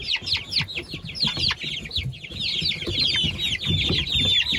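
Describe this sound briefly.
Dozens of young chickens and ducklings peeping and cheeping without pause, many short high calls overlapping.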